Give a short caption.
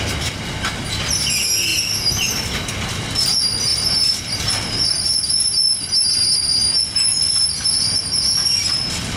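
A freight train's empty flat wagons rolling past close by: a steady low rumble of steel wheels on rail.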